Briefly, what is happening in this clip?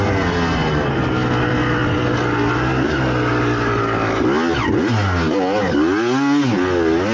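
2007 Suzuki RM250's single-cylinder two-stroke engine through an FMF exhaust, ridden hard: the revs climb and drop again and again as the throttle is twisted open and rolled off.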